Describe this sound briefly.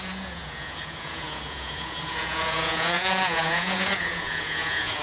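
Home-built tricopter's three brushless motors (2216, 900 kV) spinning 8x4.5 carbon-fibre props in flight.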